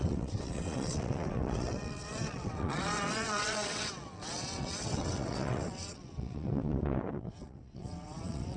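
Losi 5ive-T's OBR 47cc two-stroke petrol engine running hard as the truck tears across loose dirt, its pitch wavering up and down as the revs rise and fall.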